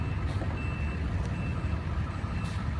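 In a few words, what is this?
backup alarm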